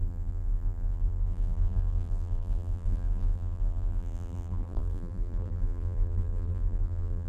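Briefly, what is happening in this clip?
A steady low rumble with a fluctuating level, and a few faint clicks.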